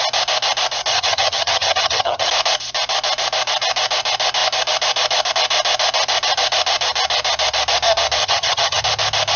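Choppy static hiss from a small handheld portable speaker, pulsing rapidly and evenly many times a second, like a radio sweep: the noise an EVP session listens through for spirit replies.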